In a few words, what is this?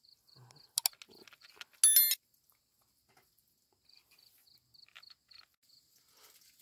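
cricket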